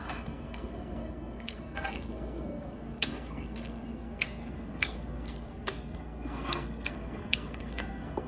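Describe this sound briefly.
Close-up chewing and lip-smacking of soft braised pork hock eaten by hand, with frequent wet mouth clicks and smacks.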